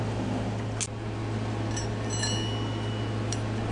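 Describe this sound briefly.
Metal clutch parts of a garden tractor clinking and knocking as they are handled on a workbench, over a steady low hum.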